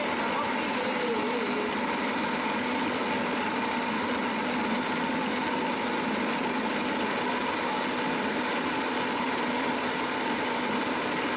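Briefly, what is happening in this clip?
Electric food processor motor running at steady high speed with a constant whine and hum, its blade grinding feijoa fruit into a pulp.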